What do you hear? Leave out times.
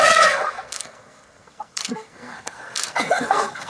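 Young African bull elephant trumpeting at African wild dogs, two long, loud, shrill calls.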